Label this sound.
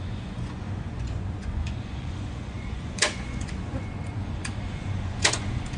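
knocking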